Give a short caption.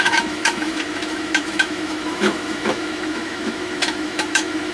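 Small irregular clicks and taps of cables and connectors being handled while a floppy drive is plugged into a computer board, over a steady low hum.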